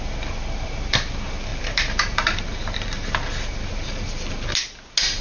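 Scattered small clicks and taps of plastic and metal as the optical-drive bezel is fitted onto an HDD caddy by hand, the sharpest click about four and a half seconds in, after which the sound cuts out for a moment.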